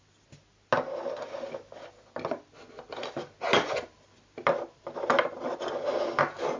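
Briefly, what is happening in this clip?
Small hard plastic toy pieces being handled and set down on a tabletop.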